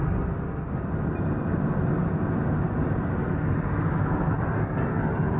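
Car driving along a highway, heard from inside the cabin: steady engine and road noise.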